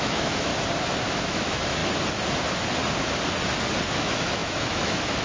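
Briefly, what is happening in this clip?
Large waterfall plunging over a cliff.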